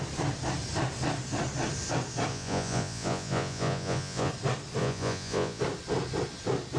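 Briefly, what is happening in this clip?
Pennsylvania Railroad 643, an 0-6-0 steam locomotive, working a train: a rapid, even run of exhaust chuffs over a steady steam hiss.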